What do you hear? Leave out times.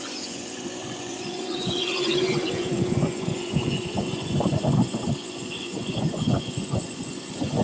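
Motorcycle ride on a wet road: steady engine and road noise with irregular buffeting throughout.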